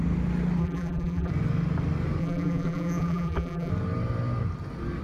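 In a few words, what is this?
motor scooter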